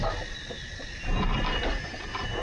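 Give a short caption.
Bamboo poles knocking and clattering now and then as a rafter frame is handled and fitted, over a steady high-pitched drone of forest insects.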